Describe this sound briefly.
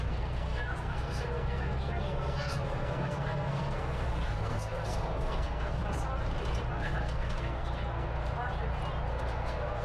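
Inside a moving Mercedes-Benz Citaro city bus.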